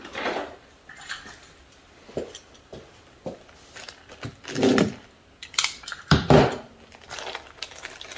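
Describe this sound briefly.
Crinkling and tearing as a paper gasket from a carburetor rebuild kit is cut and torn loose with a dull knife, in short scattered scrapes and rustles.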